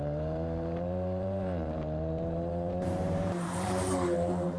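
Ford Mustang's 2.3-litre EcoBoost turbocharged four-cylinder running at low revs through an aftermarket turboback exhaust with quad tips, its note climbing gently, dropping back about one and a half seconds in, then holding steady. A rushing hiss joins about three seconds in as the car rolls past.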